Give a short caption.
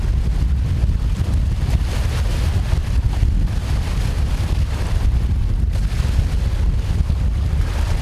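Wind buffeting the microphone in a steady low rumble, over choppy lake water washing in the shallows.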